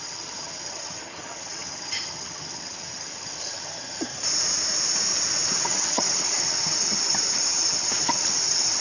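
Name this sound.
insects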